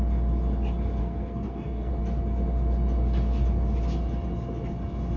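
Steady low hum with a faint steady tone, and a few faint light ticks of a knife blade touching the stone countertop as the edges of rolled puff pastry dough are trimmed.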